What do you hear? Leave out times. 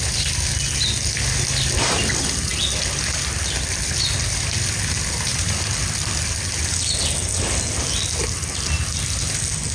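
Water spraying from a garden hose onto a wet concrete floor: a steady hiss with scattered splashes and spatters.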